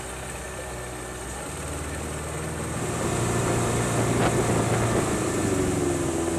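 Small boat's outboard motor running under way, stepping up in pitch about one and a half seconds in and getting louder through the middle, then easing back slightly near the end.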